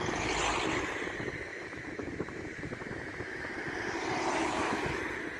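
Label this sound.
car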